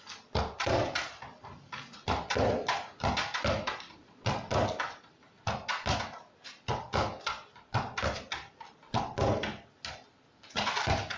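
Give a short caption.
Football passed repeatedly against a wall with the instep.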